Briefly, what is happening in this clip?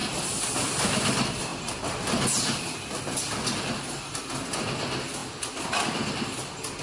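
Automatic corrugated-carton stitching machine running.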